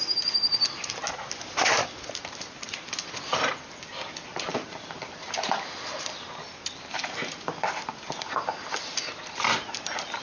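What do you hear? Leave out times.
Two dogs playing with a rubber clog on brick paving: scattered knocks, clicks and scrapes as the shoe and paws hit the bricks.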